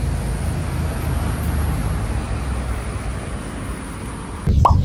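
Steady low rumble of outdoor background noise, like traffic, building slightly over the first couple of seconds. Near the end it cuts abruptly to a louder rumble with one short, sharp rising chirp.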